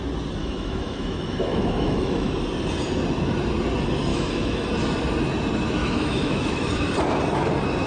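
New York City Subway 4 train pulling into the station, its rumble growing louder as it approaches. A faint high squeal from the wheels starts near the end, and there are two loud clanks about a second apart.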